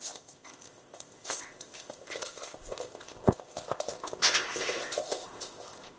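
A puppy's claws clicking and scrabbling on a hard wood-look floor as it chases toys, with a sharp knock about three and a half seconds in and a louder rough scuffle just after.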